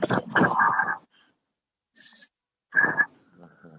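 A man's voice in short wordless sounds and low, creaky chuckling, heard over a live video call, with a pause of nearly two seconds in the middle.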